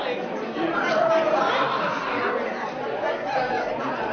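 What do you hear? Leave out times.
Many people talking at once in a large room: a steady, indistinct hubbub of overlapping conversation.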